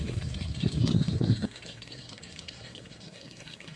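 Whole fish frying in hot oil in a wok, a steady crackling sizzle. A loud low rumble covers the first second and a half and cuts off abruptly.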